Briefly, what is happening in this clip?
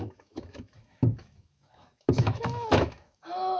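Slime being mixed in a clear plastic box and turned out onto a tabletop: repeated knocks and thumps of the box and the heavy slime against the table, with squishing, rustling noise between them.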